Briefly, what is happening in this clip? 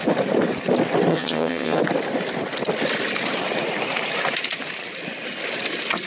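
Mountain bike riding fast down a dry, rocky dirt trail: tyres rolling and crunching over dirt and gravel.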